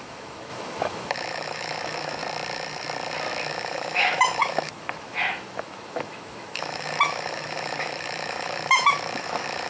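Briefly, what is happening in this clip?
Sun conure giving short, high squeaky chirps.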